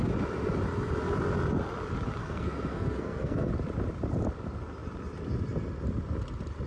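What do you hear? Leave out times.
Motor scooter riding along at speed: wind rushing over the microphone over the steady drone of the scooter's engine.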